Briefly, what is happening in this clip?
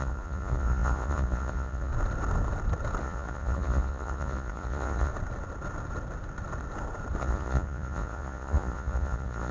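The rig pulled by a team of Siberian huskies rumbles and rattles steadily over a dirt forest track.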